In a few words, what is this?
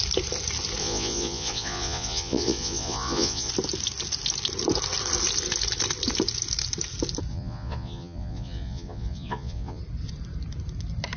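frying eggs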